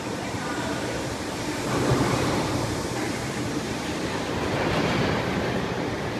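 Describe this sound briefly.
Flying-carpet amusement ride running on test.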